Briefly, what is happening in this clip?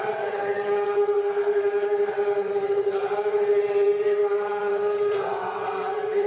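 Conch shell (shankh) blown in long, steady held notes for worship.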